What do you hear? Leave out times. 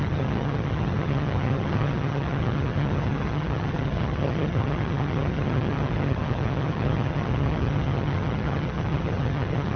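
Shallow river water rushing over stones and small rapids, a steady, even rush.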